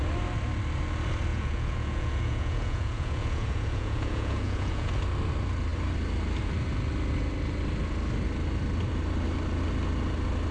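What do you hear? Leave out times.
Adventure motorcycle running steadily under way on a dirt and gravel road, with a heavy low rumble throughout.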